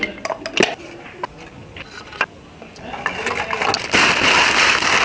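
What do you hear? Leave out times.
Wood blocks knocking together as they are stacked into a campfire pan.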